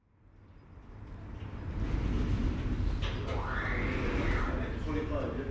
Calgary +15 Fourth & Fourth bridge
sound of the bridge on the +15 walkway Calgary